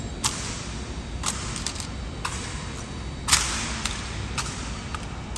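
Rifle drill: sharp slaps and clacks as the guards' hands strike and grip their rifles. About seven separate cracks come at uneven spacing, the loudest a little past the middle, each with a short echo off the stone walls. A steady low hum lies underneath.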